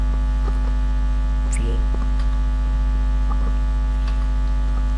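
Steady electrical mains hum on the recording, with a few faint clicks from computer keys and a mouse while text is copied and pasted.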